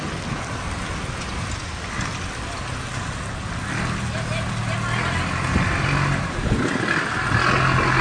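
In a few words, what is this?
boat engine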